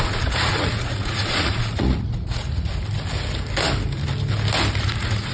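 Plastic courier mailer bag being cut open with a knife and handled, rustling, with a few short sharp crackles.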